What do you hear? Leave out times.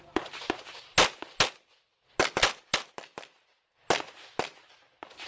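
Handgun fire from a practical pistol shooting stage: rapid pairs and short strings of shots with brief pauses between the strings.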